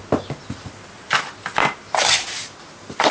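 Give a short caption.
Moulding sand being scooped with a plastic scoop into a wooden casting flask and packed down: irregular scrapes, taps and knocks of the scoop against the wooden frame and the sand.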